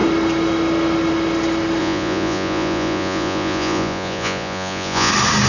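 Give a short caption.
Pneumatic wine press at work.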